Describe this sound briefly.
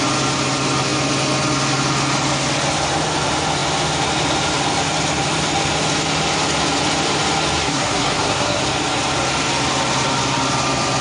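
Patos threshing machine running steadily under load, threshing grain and blowing out straw, with the engine that drives it: a loud, constant mechanical drone.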